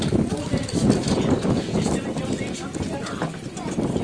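Hoofbeats of a harness-racing horse close by, over indistinct voices of people talking.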